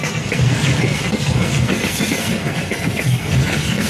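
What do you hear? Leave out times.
Train running past on steel rails behind a CC 206 diesel-electric locomotive.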